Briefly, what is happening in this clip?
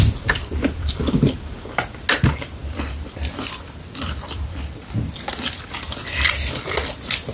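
A person eating by hand and chewing.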